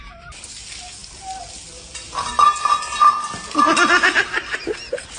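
A steady hiss, with a run of short pitched animal calls from a dog and rooster encounter about two to four seconds in.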